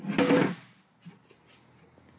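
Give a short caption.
Wooden boards being handled and fitted into a wooden box frame: a series of separate knocks and clatters.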